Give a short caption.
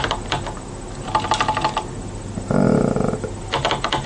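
Computer keyboard typing in short bursts of keystrokes with pauses between them, as a terminal command is typed.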